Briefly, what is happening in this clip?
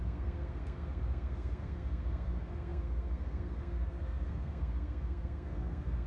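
Diesel locomotive engines running, a steady low rumble with an even hum.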